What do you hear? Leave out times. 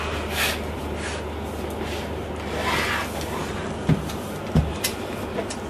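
A cardboard laptop box being handled and flipped over on a wooden desk: brief rubbing and sliding of the box.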